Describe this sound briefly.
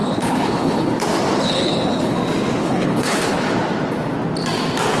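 Badminton rackets striking a shuttlecock in singles rallies.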